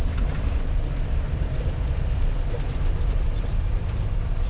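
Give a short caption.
Volvo FH 460 truck's 13-litre six-cylinder diesel running steadily on the road, a constant low drone.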